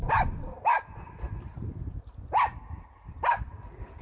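A small dog barking four times: two quick sharp barks, a pause, then two more.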